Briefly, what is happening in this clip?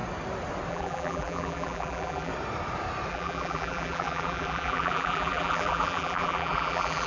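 A model train running along its track close by.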